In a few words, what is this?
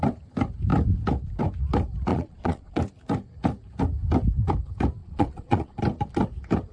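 hand drum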